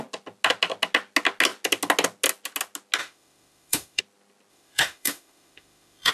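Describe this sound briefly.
Small magnetic metal balls snapping together with sharp, irregular clicks as sheets of them are pressed together and stacked, with stretches of softer rattling as the balls roll and settle against one another.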